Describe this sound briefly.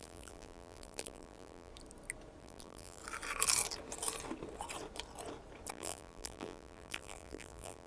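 Potato chip being bitten and chewed.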